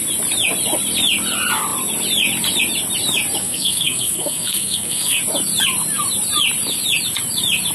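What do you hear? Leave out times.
Chicks peeping.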